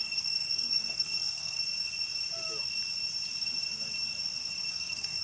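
A steady high-pitched drone over a low rumble, with a few faint short chirps about two and a half seconds in.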